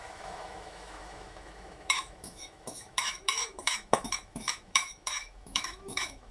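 A metal spoon clinking and scraping against a ceramic bowl, about a dozen quick strikes, as egg and carrot mixture is scraped out into a frying pan. A faint hiss of the mixture meeting hot oil comes before the clinks.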